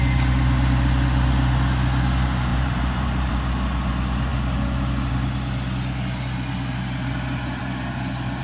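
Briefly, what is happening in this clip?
Sany SY50U mini excavator's diesel engine running steadily under a Mongo flail mulcher.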